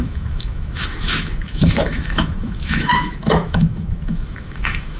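Flathead screwdriver scraping and clicking in the notches of an Integra rear brake caliper piston as it is turned bit by bit to unscrew the piston from its bore, with a short ringing metal click about three seconds in and another sharp click near the end.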